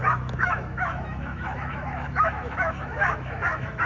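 Pit bull barking over and over, two or three short barks a second, with a pause of about a second in the middle. A steady low hum runs underneath.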